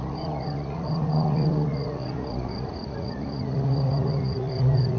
Herrlicher Blick in die Große Ebene; Zirpen der Grillen; Motorenlärm eines Kleinflugzeugs
7 May, 15:36